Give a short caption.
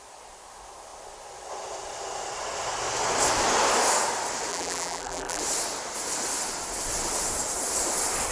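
InterCity 125 High Speed Train passing close by.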